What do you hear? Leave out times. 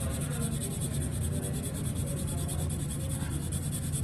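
Graphite pencil scratching on paper in shading strokes, over a steady low hum.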